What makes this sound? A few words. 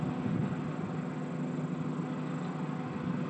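engine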